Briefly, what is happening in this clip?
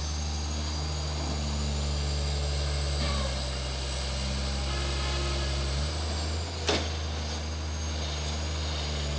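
Komatsu hydraulic excavator's diesel engine running under changing load as it digs and swings sand.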